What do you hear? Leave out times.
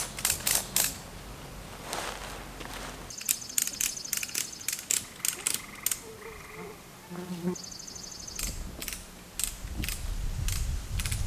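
Ratchet tensioner on a tree tent's anchor strap being cranked.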